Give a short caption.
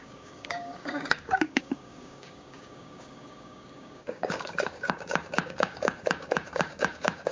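Bodum hand-pump milk frother being worked fast.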